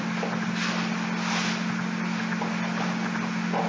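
A whiteboard being wiped with a cloth: a few soft rubbing swishes, strongest in the first half, over a steady low electrical hum.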